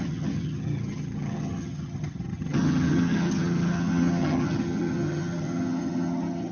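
Motorcycle engine running at idle, then revved about three seconds in, louder, its pitch dipping and climbing before it holds at a higher steady speed.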